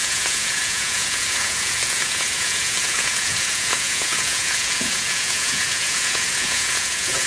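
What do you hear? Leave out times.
Pieces of rabbit meat sizzling steadily as they brown in very hot canola oil and rendered pork lard in an enamelled cast-iron Dutch oven, with more pieces being laid in by hand.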